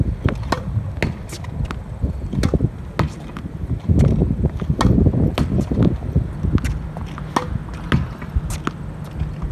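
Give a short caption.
Tennis ball rallied against a practice wall: a string of sharp pops from the racket strings, the ball striking the backboard and bouncing on the hard court, over a steady low rumble.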